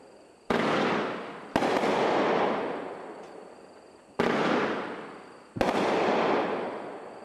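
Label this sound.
fireworks cake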